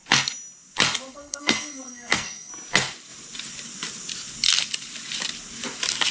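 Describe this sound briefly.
Sharp chopping strikes on wood.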